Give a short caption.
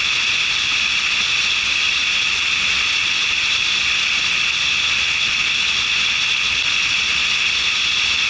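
Steady hissing rush of airflow and engine noise from a small airplane in level flight, picked up by a camera mounted out on the wing.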